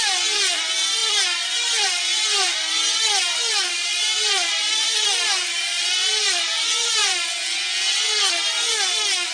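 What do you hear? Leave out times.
Several F2C team-race control-line model aircraft flying together at full throttle, each with a small 2.5 cc diesel engine. Their high engine whines overlap and rise and fall over and over as the models sweep round the circle, with no let-up.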